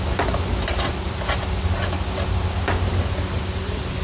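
A few faint, irregular metallic clicks as a brass ferrule fitting is turned by hand into its nut on a steel fuel line, the loudest about three seconds in, over a low steady hum.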